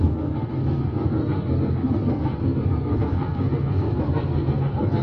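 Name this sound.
road train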